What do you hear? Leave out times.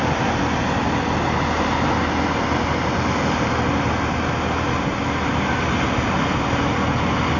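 Airbus A321 jet engines running as the airliner comes in to land: a steady, loud rush with a thin whine.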